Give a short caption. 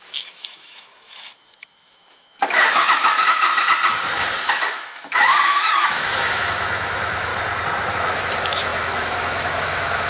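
A few light clicks.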